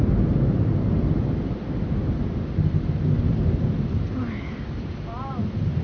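Thunder rumbling over heavy, wind-driven rain in a thunderstorm, loud at first and slowly easing off.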